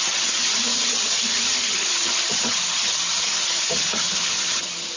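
Sliced lamb and garlic sprouts sizzling in a hot pan over high heat while a spatula stirs and tosses them, with a few scrapes of the spatula against the pan. The sizzle is loudest at first and eases near the end.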